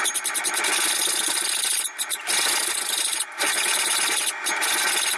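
A hand file rasping in repeated back-and-forth strokes across a metal trigger plate clamped in a vise, shaping it to its final form. The filing stops briefly about one and a half and three seconds in.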